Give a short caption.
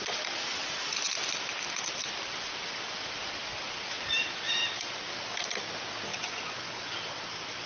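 Sharp cracks of a .177 Diana Trail Scout CO2 air rifle shooting at targets.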